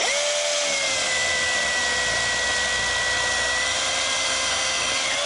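Milwaukee M18 Fuel battery chainsaw starting up and running at a steady high whine as its new Oregon 16-inch bar and chain cuts through a small log, the pitch holding steady without binding; near the end the trigger is released and the motor winds down with a falling whine.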